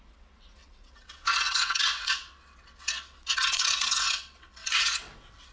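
Vintage Wonder battery lantern turned over in the hands, its steel case and swinging metal handle clinking and rattling in several short bursts.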